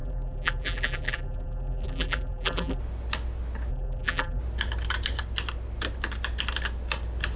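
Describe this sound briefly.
Fast typing on a computer keyboard.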